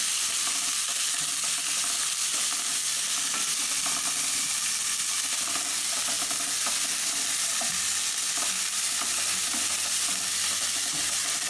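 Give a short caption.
Chopped onions frying in hot oil in a non-stick pan, sizzling loudly and steadily as they are stirred with a wooden spatula.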